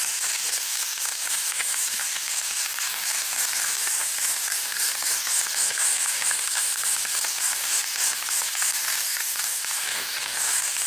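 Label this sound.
spray paint can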